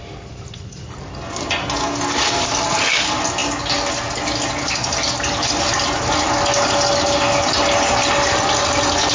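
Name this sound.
fuel pouring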